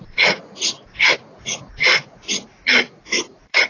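Rapid, rhythmic yogic breathing: short sharp inhales and exhales, about two and a half breaths a second, alternating stronger and weaker, paced to fast arm movements up and down in a Kundalini yoga exercise.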